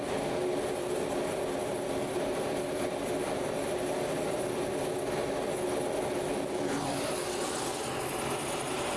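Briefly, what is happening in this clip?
Cremation furnace running: the burner and blower make a loud, steady noise with a low hum in it, as the fire burns hot inside the chamber.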